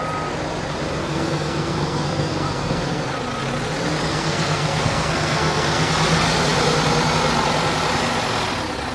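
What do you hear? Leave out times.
Seagrave tiller ladder truck reversing, its backup alarm beeping steadily over the running engine.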